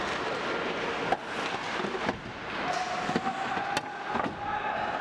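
Ice hockey game heard live in the arena: steady crowd and rink noise with sharp cracks of sticks and puck, the loudest about four seconds in. A steady held tone comes in about three seconds in and stops near the end.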